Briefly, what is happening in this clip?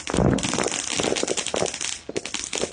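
Aerial fireworks shells bursting.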